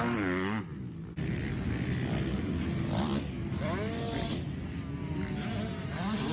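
Dirt bike engines revving as riders go over a motocross jump one after another, each engine's pitch rising and then falling away, several times.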